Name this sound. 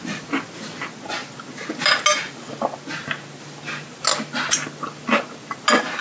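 spoon and bowl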